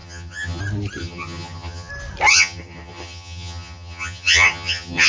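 Puppies yelping and whimpering: short high-pitched cries that rise in pitch, the loudest about two and a half seconds in and two more close together near the end.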